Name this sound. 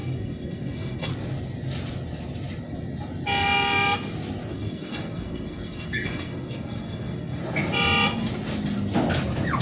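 car horn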